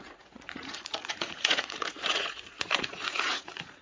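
Christmas wrapping paper crinkling and tearing as a dog noses into and rips open its present. Irregular crackly rustling that builds after about a second, loudest in the middle.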